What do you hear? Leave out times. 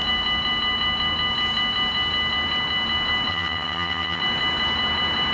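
Level-crossing bells at a Dutch automatic half-barrier crossing ringing rapidly and steadily as the barriers lower.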